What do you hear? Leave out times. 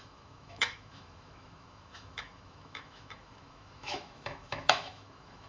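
Metal spoon clinking and scraping against a ceramic plate and the aubergine shell while stuffing is spooned in.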